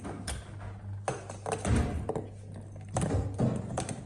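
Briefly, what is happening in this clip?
Plastic ball-track cat toy clicking and clattering irregularly as a kitten paws at the ball in its track, with a steady low hum underneath.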